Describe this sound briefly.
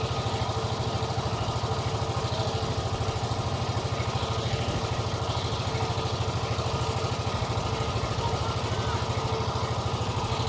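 A river boat's engine running steadily, heard on board, with an even mechanical hum.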